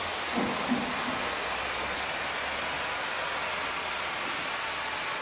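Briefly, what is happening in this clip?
Steam locomotive standing at the platform, venting steam with a loud, steady hiss.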